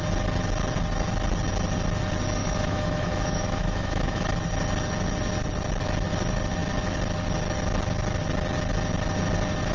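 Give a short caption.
Helicopter engine and rotor noise heard from inside the cabin: a loud, steady drone with several constant whining tones over a low rumble.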